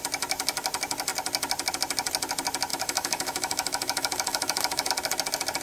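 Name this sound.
Stirling engine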